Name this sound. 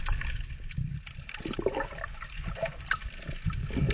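water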